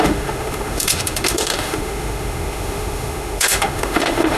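Small metallic clicks and rattles of screws and a screwdriver as the mounting screws of a Yaskawa F7 variable frequency drive are backed out and the drive is worked loose, coming in two short clusters, about a second in and near the end.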